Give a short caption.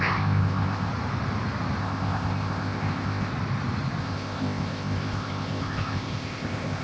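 Steady rumble of road traffic.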